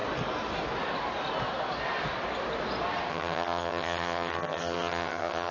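Basketball arena game sound: a steady crowd murmur with a basketball being dribbled on the hardwood court and scattered short high squeaks of sneakers.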